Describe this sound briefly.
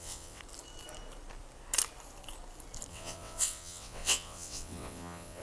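Close-miked mouth sounds of someone chewing and biting into a crusty bun, with irregular sharp crunches of the crust.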